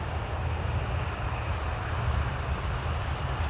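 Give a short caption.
Steady low outdoor rumble under an even wash of noise.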